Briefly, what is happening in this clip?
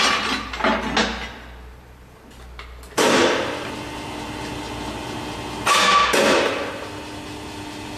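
Triax PFTX30 combined rebar cutter-bender bending a 14 mm steel bar into a stirrup.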